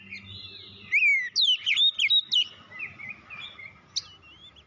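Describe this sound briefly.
Oriental magpie-robin singing loudly: a fast, dense stream of varied whistles, sharp rising and falling sweeps and chattering notes, in phrases broken by short pauses.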